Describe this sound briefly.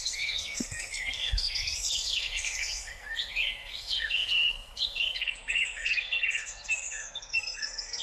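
Countryside birdsong ambience: several small birds chirping and trilling in quick, overlapping calls, fairly faint.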